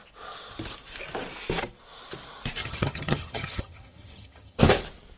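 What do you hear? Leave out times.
Cardboard and plastic packaging being handled.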